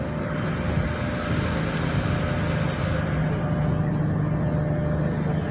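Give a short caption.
Road traffic.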